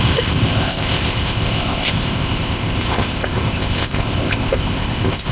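California quail giving two short, soft clucking calls while feeding, with small songbirds chipping and chirping, over steady background noise.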